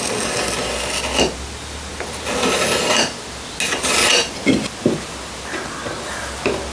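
Pencil drawing lines on a pine 2x4 along a wooden guide, in a few scratchy strokes of a second or so each, with a few light knocks of wood on the bench in between.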